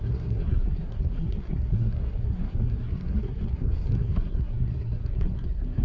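Steady low rumble of wind buffeting the microphone and tyres rolling on a concrete path while riding a bicycle, with a few faint light clicks.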